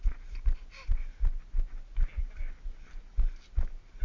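Irregular dull thumps and knocks, about two or three a second, from a body-worn action camera being jostled as it moves.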